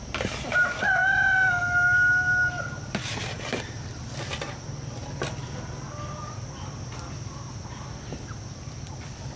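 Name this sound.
rooster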